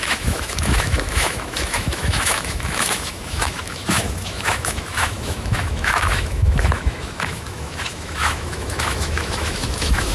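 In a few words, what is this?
footsteps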